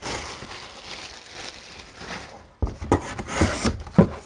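Plastic packaging bag crinkling as parts are lifted out of a cardboard box, then rustling with a series of knocks as hands rummage among the box's cardboard flaps and packing.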